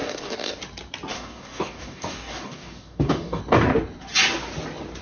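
Kitchen handling sounds: a spatula and plate clinking and scraping, then scattered knocks and bumps as things are moved about, with a louder cluster of knocks a little past halfway.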